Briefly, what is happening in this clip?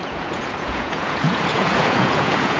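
Sea water washing and lapping in small waves, a steady rushing noise.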